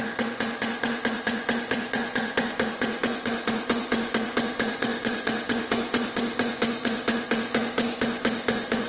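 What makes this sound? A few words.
model engine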